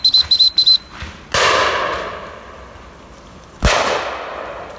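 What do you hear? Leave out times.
A whistle blown in a rapid string of short, high pips.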